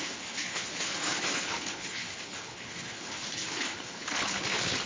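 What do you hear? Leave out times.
Plastic packaging crinkling and rustling with many small clicks and knocks as kitchen packets and items are rummaged through in search of wheat flour.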